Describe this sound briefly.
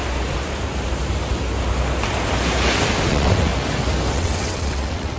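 Small waves washing against shoreline rocks.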